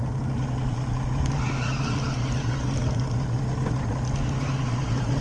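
Boat engine running steadily at trolling speed, a constant low hum.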